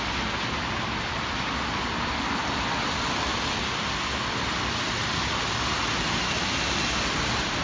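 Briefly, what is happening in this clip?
Steady wet-road street traffic noise: tyre hiss from passing cars and a tram.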